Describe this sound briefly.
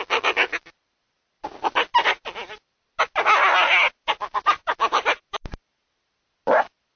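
Female coyote estrus chirps: a falling yelp.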